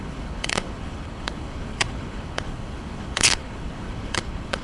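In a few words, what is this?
clicks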